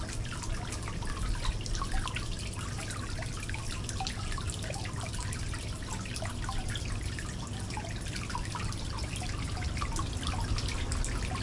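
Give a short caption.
Metal spoon stirring and scooping thick, wet marinated mutton in a glass bowl and into a pot.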